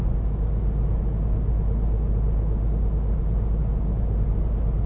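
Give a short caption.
Scania P410 truck's diesel engine running steadily on the road, heard from inside the cab as a continuous drone.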